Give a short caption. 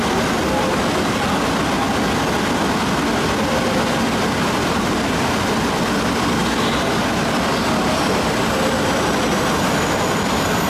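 E926 East-i Shinkansen inspection train standing at a station platform, its on-board equipment running with a steady loud hum.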